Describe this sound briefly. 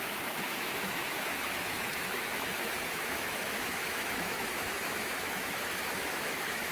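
Shallow, rocky creek flowing over stones and small riffles: a steady, even rush of water.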